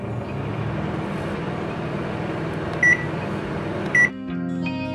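Microwave oven running with a steady hum. A short high beep sounds about three seconds in and another just after four seconds, where the hum cuts off.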